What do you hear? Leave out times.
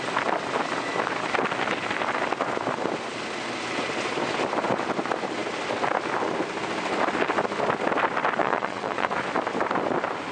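Kamov coaxial-rotor helicopter running, its twin turbine engines and stacked rotors lifting it off the pad and climbing with a long line slung beneath.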